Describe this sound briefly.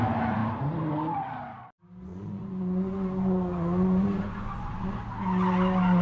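A vehicle engine revving, its pitch going up and down in short blips.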